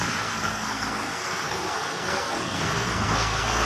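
Steady highway traffic noise, joined about three seconds in by the low drone of a truck engine running close by, which grows louder.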